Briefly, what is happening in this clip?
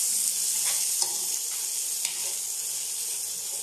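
Cooked matta rice sizzling in hot oil and fried onion masala as it is stirred and tossed with a steel spoon. The spoon clicks and scrapes against the pan now and then.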